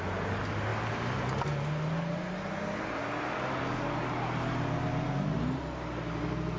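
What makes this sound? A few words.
car engine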